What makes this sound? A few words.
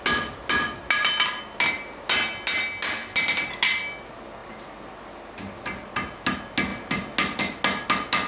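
hammer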